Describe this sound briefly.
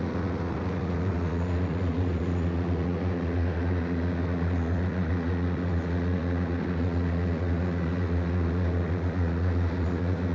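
Loud, steady drone of the electric motors and propellers of a one-seat EMAV multirotor eVTOL in flight, heard from close by on the aircraft.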